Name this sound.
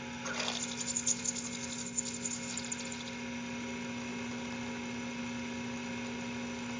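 drill press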